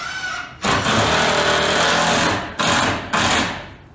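Cordless impact driver hammering a screw into timber: one long burst of about two seconds, then two short bursts.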